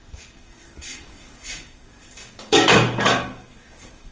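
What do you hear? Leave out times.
Aluminium pot lid clanking as it is set onto a large cooking pot: a few faint taps.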